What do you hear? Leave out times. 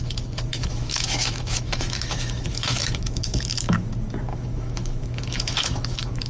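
Sheet of clear stamps on its plastic backing being handled over a paper planner page: light plastic crinkles and small clicks.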